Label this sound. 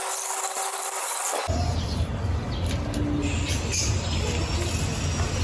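garden hose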